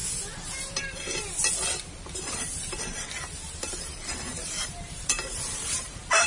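A long metal spatula stirring and scraping thick rice pudding (payesh) around a large metal pan. There is a sharp clink of spatula on pan near the end, the loudest sound.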